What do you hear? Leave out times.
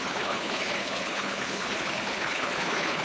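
Rohu fish curry boiling in an uncovered pot: a steady, soft bubbling with faint scattered crackles.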